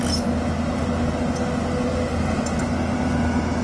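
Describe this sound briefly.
Hyundai crawler excavator's diesel engine running steadily under load, with a steady hydraulic whine over its deep drone. A few faint knocks come from the bucket striking soil and rock.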